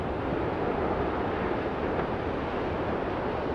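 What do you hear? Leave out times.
Ocean surf: a steady wash of breaking waves rolling onto a beach.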